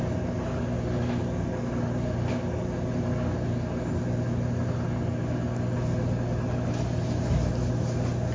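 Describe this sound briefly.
Brastemp BWK14 14 kg top-load washing machine in its spin cycle, the drum of wet towels turning fast: a steady, even motor hum with a low droning tone.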